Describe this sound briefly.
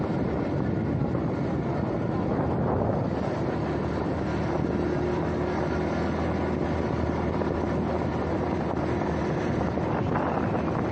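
Wind buffeting the microphone of a moving motorcycle, a steady loud rumble with the motorcycle engine's hum underneath.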